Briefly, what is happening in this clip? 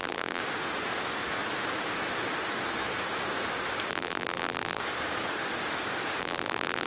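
Heavy rain falling steadily, an even hiss with a few sharper ticks of individual drops.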